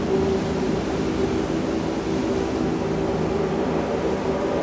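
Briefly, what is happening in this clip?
Even, steady rushing of surf breaking on rocks, with a sustained low drone of held notes over it.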